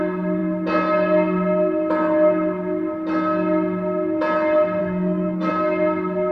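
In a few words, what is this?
bell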